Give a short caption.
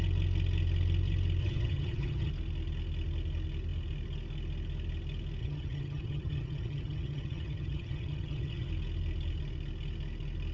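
A 2011 Cadillac CTS-V's supercharged 6.2-litre V8, fitted with headers and exhaust cutouts, idling steadily.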